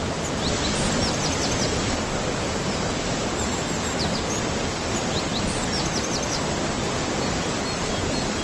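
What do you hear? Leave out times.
Waterfall rushing steadily, with small birds chirping and trilling over it throughout.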